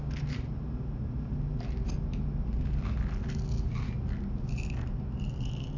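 Tissue being handled: short, crisp crinkles and rustles, with a couple of faint squeaks near the end, over a low steady room hum.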